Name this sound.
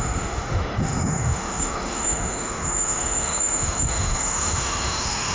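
rail vehicle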